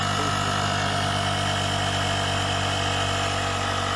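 Built-in air compressor of a CAT 1200A portable power station running steadily, inflating a car tyre. The sound is a loud, even hum with a few steady higher whining tones.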